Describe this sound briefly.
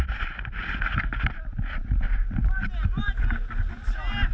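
Sport-fishing boat running hard astern, with heavy rushing and splashing water at the stern and wind on the microphone.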